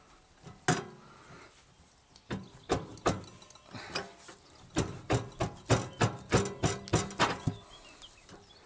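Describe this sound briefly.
Metal clinks and knocks from the wheel axle and height-adjuster crank of a Geo Agri tow-behind flail mower being taken apart and handled by hand.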